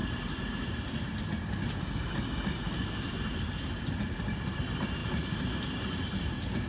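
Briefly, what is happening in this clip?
LNER InterCity 225 train of Mark 4 coaches rolling past, with steady wheel-on-rail noise from the coaches.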